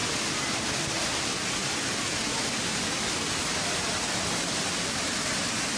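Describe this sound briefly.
Indoor waterfall: water sheeting down a tall wall, giving a steady, even rush.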